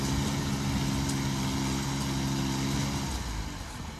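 Diesel tractor engines, a Swaraj 855 and a Mitsubishi mini tractor, running hard under load as they pull against each other on a chain. The engine note holds steady, then falls away about three and a half seconds in.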